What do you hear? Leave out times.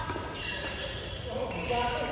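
Badminton rally in a large hall: sharp racket-on-shuttlecock hits.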